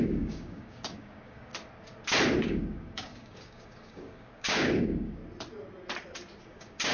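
PPSh-41 submachine gun in 7.62×25 mm Tokarev firing four single shots, about two and a half seconds apart, each report with a long echoing tail in an indoor range. Fainter clicks and clinks come between the shots.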